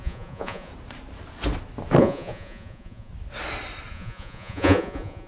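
Two knocks or thumps close together, the second the loudest, then a long breathy sigh and a short heavy exhale from a person.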